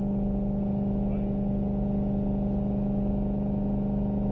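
Single-turbo Ford Mustang's Coyote V8 heard from inside the cabin, droning at a steady cruise with an even, unchanging pitch: held at part throttle, not yet accelerating.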